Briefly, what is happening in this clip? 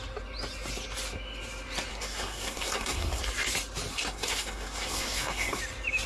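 Paper cards and banknotes rustling and tapping as they are handled.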